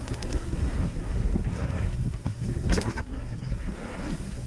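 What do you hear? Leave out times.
Wind buffeting the action camera's microphone over the rumble of a hardtail mountain bike's tyres rolling fast down a dirt and gravel trail, with a few sharp clacks as the bike jolts over bumps.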